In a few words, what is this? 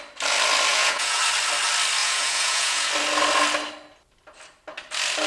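power drill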